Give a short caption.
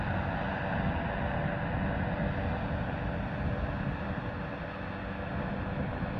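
Hot-air airship's engine-driven propeller droning steadily as the airship flies low past, with wind rumbling on the microphone.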